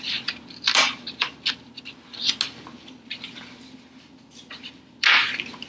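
Pages of a paperback picture book being turned and handled: a string of crisp paper rustles and crackles, the loudest about a second in and again about five seconds in.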